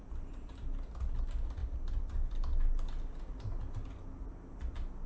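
Computer keyboard typing: a run of quick, irregular key clicks.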